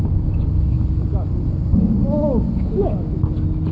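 Outdoor basketball play: a basketball bounces on the court with a sharp thud about three and a half seconds in, over players' distant voices and short calls.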